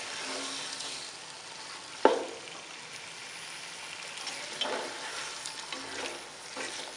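Raw chicken pieces sizzling in hot oil in a pot while a spatula stirs them, browning until the meat changes colour. The spatula knocks against the pot about four times, loudest about two seconds in.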